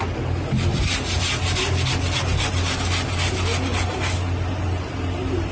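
Wooden-backed scrub brush scrubbing a shirt cuff on a washing table, about four quick strokes a second for several seconds, starting about half a second in. This is a light brushing of the cuffs and collar after stain-remover treatment, before the shirt goes into the washing machine.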